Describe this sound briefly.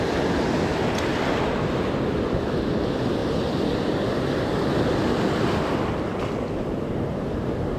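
Steady rush of ocean surf breaking and washing over the sand, with wind on the microphone.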